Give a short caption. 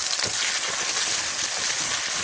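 Chopped red onions frying in oil in a steel wok: a faint, steady sizzle with a few small crackles.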